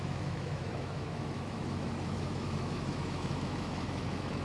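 A vehicle engine idling steadily close by, a low, even hum.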